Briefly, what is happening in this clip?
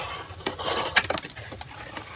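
Packaging being handled: irregular bursts of rustling and crinkling plastic and paper wrapping, broken by a few sharp clicks.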